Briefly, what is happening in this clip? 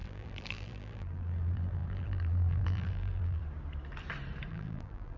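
Metal nunchucks swished through the air in figure-eight spins with hand rolls, their chain clicking now and then.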